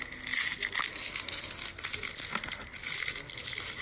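Gift wrapping crinkling and crackling in the hands as a wrapped item is worked open, with a louder crackle about half a second in.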